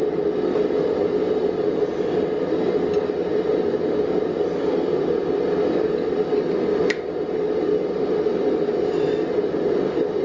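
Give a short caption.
Steady whirring hum of a running motor-driven machine in the workshop.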